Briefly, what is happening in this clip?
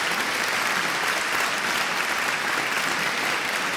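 Crowd applauding steadily.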